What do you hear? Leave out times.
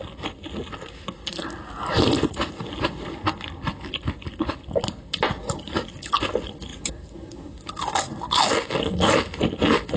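Close-miked chewing of crunchy food.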